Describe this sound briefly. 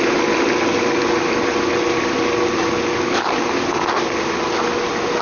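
Above-ground pool's cartridge filter pump running with a steady hum over a rush of circulating water.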